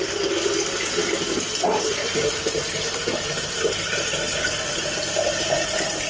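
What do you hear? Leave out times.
Tap water running into a kettle as it is filled, with a tone under the rush that rises slowly as the kettle fills.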